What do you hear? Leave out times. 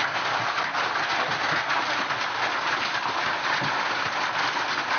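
Hail and heavy rain hitting a corrugated metal roof: a loud, dense, steady clatter of countless small impacts on the metal sheets.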